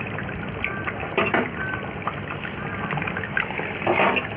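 Thin egg-and-potato curry simmering and bubbling in a pan, with a few sharp knocks of the spatula against the pan, the loudest about three and a half seconds in.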